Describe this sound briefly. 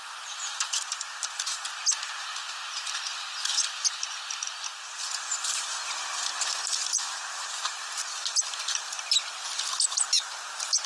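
Great tits pecking and hammering at seeds on a feeder tray: irregular clusters of sharp taps and clicks.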